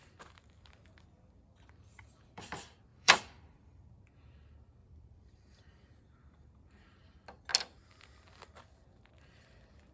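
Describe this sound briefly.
Two sharp knocks of objects set down or struck on a work table.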